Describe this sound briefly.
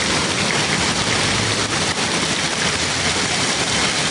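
Heavy rain pouring down onto a flooded street, a steady hiss of drops splashing into standing water.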